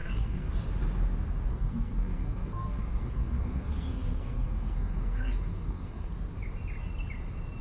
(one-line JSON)
{"title": "National Palace Museum, Taiwan - Plaza", "date": "2012-06-23 07:38:00", "description": "in the Plaza, Sony PCM D50 + Soundman OKM II", "latitude": "25.10", "longitude": "121.55", "altitude": "28", "timezone": "Asia/Taipei"}